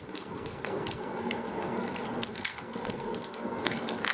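Crinkling and crackling of packaging being handled, a dense run of sharp crackles throughout.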